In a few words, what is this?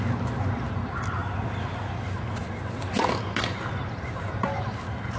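tennis racket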